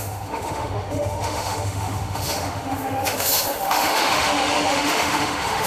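Diesel locomotive engine running steadily, heard from inside the cab, over wheel-on-rail noise. About four seconds in the sound turns brighter and louder as the locomotive enters a tunnel and the noise is thrown back off the tunnel walls.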